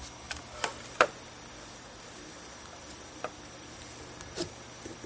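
A few faint, scattered clicks and taps as a finger touches a smartphone's touchscreen, the sharpest about a second in.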